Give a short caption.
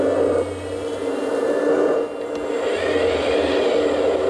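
Electric hydraulic pump of a 1/14 Kabolite 970 RC excavator running steadily, with a thin whine gliding up and down in pitch as the boom, stick and bucket move.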